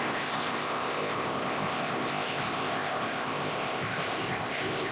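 Steady hiss of steam jetting into a steam room.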